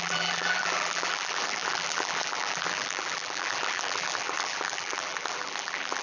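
An audience applauding, the dense clapping thinning out toward the end. In the first second a last held note from a Chinese traditional orchestra dies away under the first claps.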